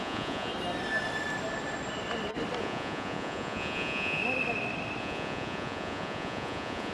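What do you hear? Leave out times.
Steady din of a busy airport drop-off area: traffic and crowd noise with no let-up, crossed by a few brief high squeaks.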